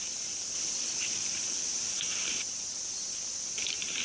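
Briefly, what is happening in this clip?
Steady, high-pitched chorus of insects, likely crickets, with scattered small clicks and rustles.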